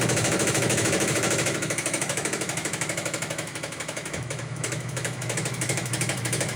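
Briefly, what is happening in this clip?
Sharp automatic washing machine spinning, with a loud, rapid clattering over the motor's hum. The tub is misaligned and strikes the part beside it because the clearance is too small, which is the cause of the very noisy spin.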